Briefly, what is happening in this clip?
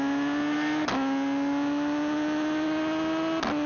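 Suzuki GSX-S1000's inline-four engine accelerating hard through quickshifter upshifts. The engine note climbs, breaks with a short bang at each shift, and climbs again.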